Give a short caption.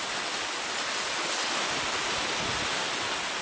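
The sea surging through a narrow gap in the cliffs, boiling and hissing as the foaming water rushes in over the rocks.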